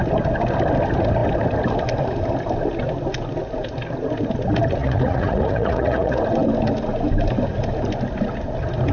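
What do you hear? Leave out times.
Muffled underwater ambience picked up by a camera in an underwater housing: a steady low rumble of water noise.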